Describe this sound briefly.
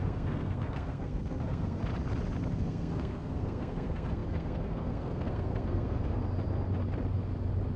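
Small-block V8 of a 22-foot Cheetah Wildcat catamaran deck boat running at speed: a steady engine drone under heavy wind buffeting on the microphone and the rush of the hull over the water. The engine note shifts a couple of times as the boat slows from about 40 to 30 mph.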